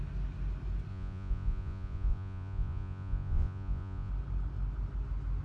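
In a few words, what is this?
engine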